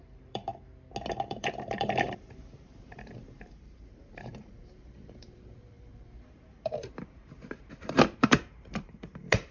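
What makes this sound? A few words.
food processor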